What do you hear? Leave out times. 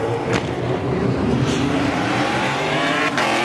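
Racing cars at full throttle on a circuit, passing one after another. The engines climb in pitch through each gear, drop back at the shifts, and fall away as the cars go by.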